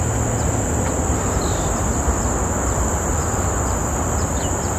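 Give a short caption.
Steady high-pitched insect drone, over a low rumble, with a few brief faint chirps.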